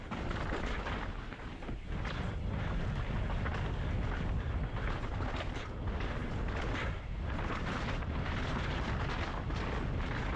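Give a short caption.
Downhill mountain bike ridden fast over a dirt trail: wind buffeting the helmet camera's microphone with a heavy rumble, and tyres and frame clattering over ruts and roots in frequent knocks.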